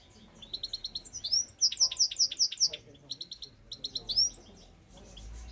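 European goldfinch singing: a fast, high twittering run of short notes with quick trills and a few rising notes, in phrases that fade out near the end.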